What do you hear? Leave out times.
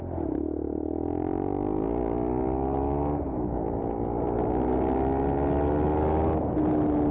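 Motorcycle engine heard from the rider's bike-mounted camera while riding.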